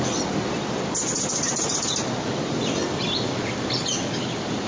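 Wild songbirds calling: a rapid rattling trill lasting about a second, the loudest sound, then a few faint short high chirps.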